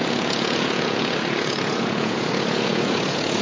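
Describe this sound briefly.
Small 265cc Subaru single-cylinder engines of several JR 2 off-road race karts buzzing at a steady pitch as they run in a pack.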